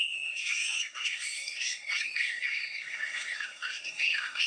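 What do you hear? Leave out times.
A toddler squealing and shrieking with laughter in long high-pitched stretches.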